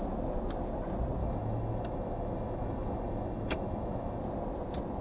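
Steady road and tyre rumble inside the cab of a 2016 Ford F-150 pickup driving at highway speed, with a few faint clicks.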